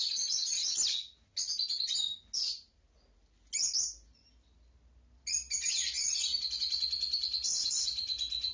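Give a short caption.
Rosy-faced lovebirds chattering.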